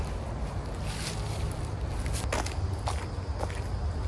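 Footsteps crunching through dry fallen leaves, with a few short crackles in the second half, over a steady low rumble.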